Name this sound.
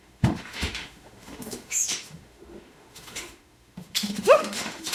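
pet animal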